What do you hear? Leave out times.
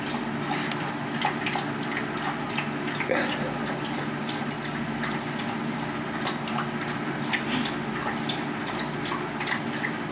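Dachshund lapping water from a bowl: soft, irregular wet laps.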